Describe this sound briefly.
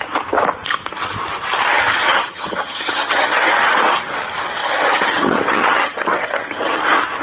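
Chunks of purple ice coated in milk powder being bitten and chewed close to a lapel microphone: irregular crisp crackling with several louder crunches as the ice breaks.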